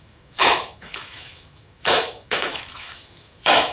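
Handfuls of raw minced meat slapped down into a plastic bowl by hand, four wet slaps about a second apart: the mince is being beaten to make it thick and dense for cutlets.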